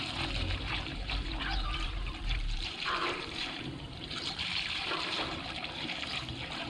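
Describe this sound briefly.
Liquid pouring steadily from a plastic jug through a funnel into a filler opening on a UTB Universal 650 tractor, trickling and gurgling.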